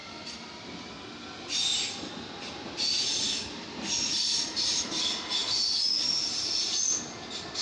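Electric multiple-unit passenger train running past on the track, with a low rumble of wheels on rail. From about two seconds in, the wheels squeal on and off at a high pitch.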